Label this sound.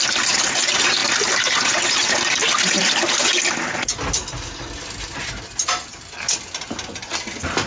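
pouring liquid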